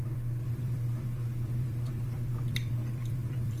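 A person sipping juice from a mug and swallowing, with a few small wet mouth clicks in the second half. A steady low hum runs underneath.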